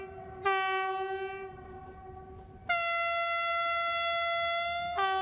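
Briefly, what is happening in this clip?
A CFR Class 64 (EGM) diesel locomotive sounds its horn in about five back-to-back blasts of a multi-note chord.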